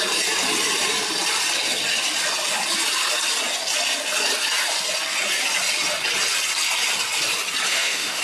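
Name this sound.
waterfall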